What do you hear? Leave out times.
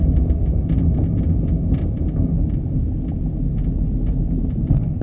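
Two-seat glider rolling out on a paved runway: a steady, loud low rumble from its wheel on the asphalt carried through the fuselage into the cockpit.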